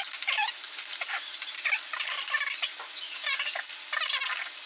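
Short irregular squeaks, scrapes and clicks of metal and plastic parts being worked and pulled loose from an iMac G5's internal frame.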